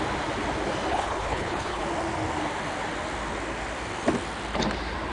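Steady street traffic noise heard while riding along a city road, with two brief knocks about half a second apart near the end.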